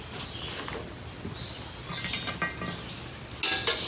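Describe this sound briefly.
Metal tongs clinking against a charcoal chimney starter and setting lit charcoal briquettes down on a cast-iron Dutch oven lid.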